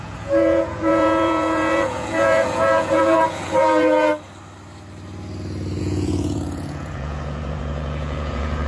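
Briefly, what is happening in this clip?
Semi-truck air horns sounding as the trucks pull away, each a chord of several tones.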